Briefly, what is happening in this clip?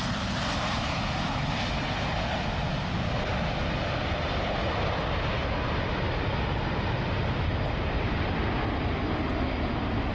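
Boeing 787 Dreamliner's twin turbofan engines at takeoff thrust through the takeoff and steep climb-out.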